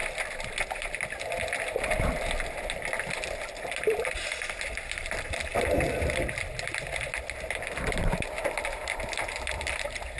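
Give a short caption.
Underwater sound heard through a camera's waterproof housing: a steady crackle of small clicks over a watery hiss.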